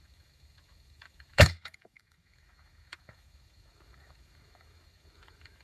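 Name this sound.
rifle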